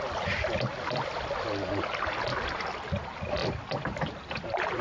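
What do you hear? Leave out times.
Paddling a canoe: paddle strokes swishing and splashing in the water at an irregular pace, with scattered sharp knocks and clicks on the boat.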